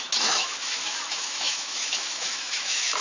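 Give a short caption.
Food sizzling in a hot wok as greens, bean sprouts and noodles are stir-fried, with a metal ladle scraping and knocking against the wok at irregular intervals.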